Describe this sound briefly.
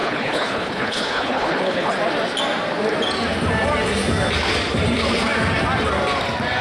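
Basketball game sound in a gym: a crowd talking and shouting while a basketball is dribbled and bounces on the hardwood court.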